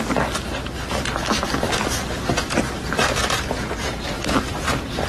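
Siberian husky puppies nursing: faint, irregular small clicks and rustles of suckling and squirming against the mother's fur.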